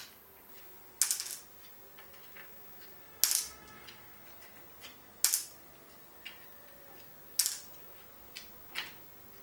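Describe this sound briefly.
Small black plastic pegs clicking against a green plastic peg-solitaire board and its plastic tray as they are lifted out, pushed into holes and dropped aside.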